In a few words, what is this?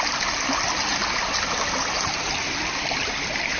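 stream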